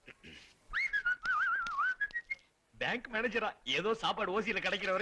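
A person whistling a short wavering tune for about two seconds, then a man's voice.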